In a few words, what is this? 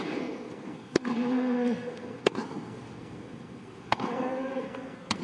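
tennis rally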